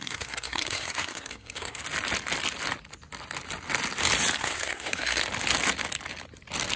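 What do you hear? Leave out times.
Clear plastic packaging bag crinkling and rustling as it is handled and pulled open around a plastic toy shotgun, in irregular spells with brief pauses.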